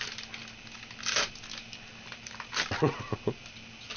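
Foil trading-card pack wrapper crinkling and tearing as it is peeled open by hand, in a few short bursts, with a brief lower sound about three seconds in.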